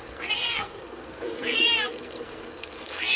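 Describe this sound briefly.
An animal calling.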